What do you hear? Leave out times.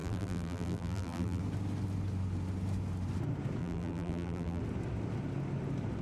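Car engine running, heard from inside the cabin.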